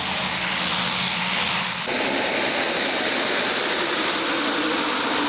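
Twin-turboprop commuter plane's engines running as it taxis: a steady roar of turbine and propellers with a high turbine whine. The sound changes abruptly about two seconds in.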